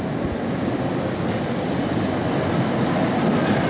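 MBTA Red Line subway train approaching through the tunnel into the station, its rumble growing steadily louder.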